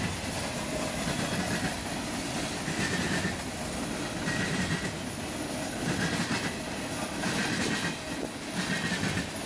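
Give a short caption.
A freight train of covered hopper and tank cars rolling past, the steel wheels clacking over the rails in a steady rhythm over a low rumble.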